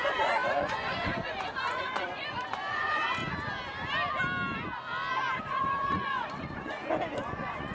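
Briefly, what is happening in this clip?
Several voices shouting and calling over one another during live women's lacrosse play.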